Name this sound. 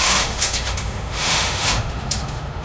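roller shade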